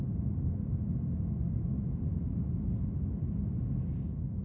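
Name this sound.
airliner cabin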